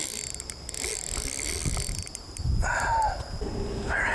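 Spinning reel being worked against a large, hard-pulling carp: scattered clicks from the reel, with handling rustle.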